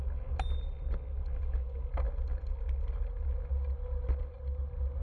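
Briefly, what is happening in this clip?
Wind buffeting a GoPro's microphone on a moving road bike, a loud steady low rumble with tyre and road noise under it. Scattered sharp clicks and rattles from the bike, and a few short high pings.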